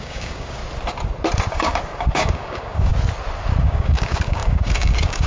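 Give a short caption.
Plastic food containers and a zip-top bag being handled: a few sharp clicks and rustles.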